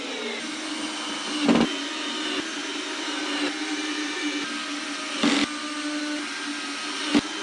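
A small electric power tool's motor running steadily with an even whine, with three short, louder bursts spread through it.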